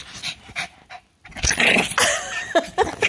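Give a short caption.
Excited shih tzu panting and snuffling right against the microphone.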